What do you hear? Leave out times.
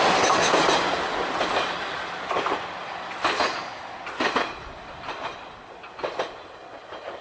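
Yuri Kogen Railway YR-3000 diesel railcar approaching slowly.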